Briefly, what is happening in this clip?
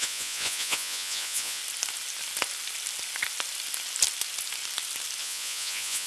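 An egg frying in a hot pan: a steady high sizzle with frequent small pops and crackles of spitting fat.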